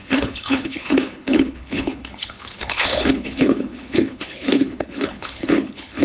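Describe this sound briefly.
Thin clear ice being bitten and chewed close to the microphone.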